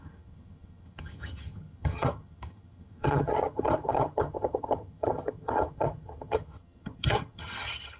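Tabletop handling noises: a run of sharp clicks and taps as a small glass nail-oil bottle is taken hold of and handled, then a single louder knock as it goes down on the table, followed by a short rustle of tissue.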